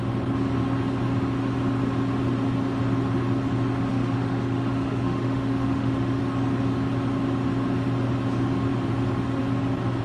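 Steady mechanical hum and hiss with several held tones, from equipment running; one of the tones stops near the end.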